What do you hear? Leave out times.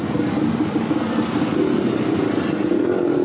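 A small engine running steadily throughout.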